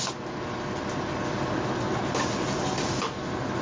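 Chocolate tempering machine running with a steady mechanical hum, broken by three short bursts of hiss, one right at the start and two near the end.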